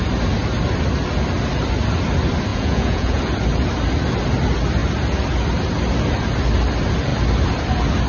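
Tall jungle waterfall in heavy flow, a steady, even rushing of falling water heard from near its base.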